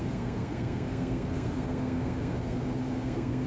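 Steady low mechanical hum of a running machine in the room, even and unchanging.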